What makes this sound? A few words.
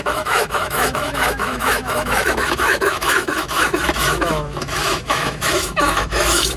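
blade scraping plastic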